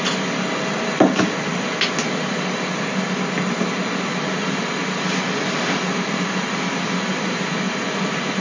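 Steady whirring hum of a fan or running appliance, with a sharp click about a second in and a fainter click just under a second later.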